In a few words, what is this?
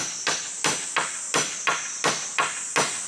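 chopping wood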